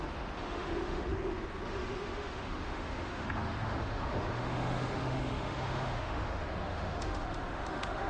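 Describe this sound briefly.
Street traffic and road noise heard from a moving electric scooter: a steady low rumble, with faint whines that rise and fall in pitch and a few light ticks.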